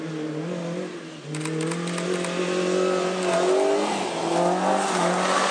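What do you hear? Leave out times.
A small hatchback driven hard on a gravel course, its engine note repeatedly rising and falling as the driver revs and lifts through the turns.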